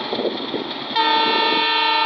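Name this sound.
train horn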